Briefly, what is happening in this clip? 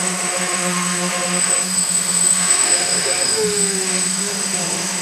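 DJI Flame Wheel F330 quadcopter hovering, its four electric motors and propellers making a steady multi-tone buzz.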